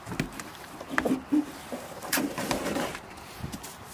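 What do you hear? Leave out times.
Goat kids' small hooves tapping and scrabbling on a rubber-covered wooden playhouse roof: scattered sharp clicks.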